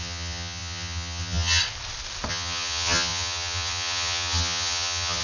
Frying onion
Frying large amount of the onion.
cook, fry, oil, onion